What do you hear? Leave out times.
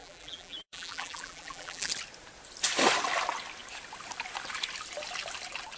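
Water sloshing and trickling out of a woven bamboo basket as it is scooped through shallow pond water and lifted to catch small shrimp and fish.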